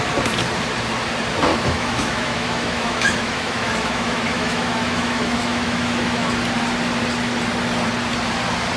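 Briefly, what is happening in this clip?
Steady mechanical hum with a low, even tone under a soft hiss.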